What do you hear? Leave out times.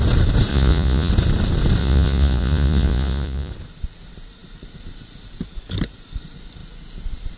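Motorcycle riding at road speed, its engine and tyre rumble half buried in heavy wind noise on the helmet-mounted microphone.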